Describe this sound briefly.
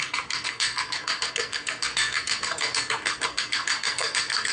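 Egg wash being whisked in a small ceramic bowl.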